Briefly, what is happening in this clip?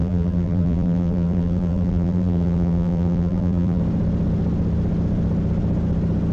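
De Havilland Canada DHC-2 Beaver floatplane's engine and propeller heard inside the cabin during the landing approach: a loud, steady drone with a strong low hum that barely changes pitch.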